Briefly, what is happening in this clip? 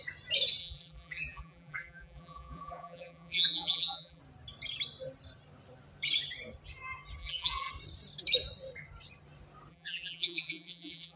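Small birds chirping.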